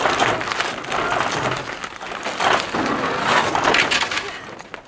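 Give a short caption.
A chicken tractor (mobile chicken coop) pushed by hand over ice and rough ground: irregular crunching and cracking with knocks.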